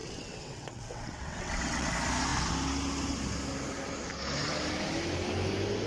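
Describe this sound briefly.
Heavy diesel fire trucks, a Scania and a MAN, pulling away one after another without sirens.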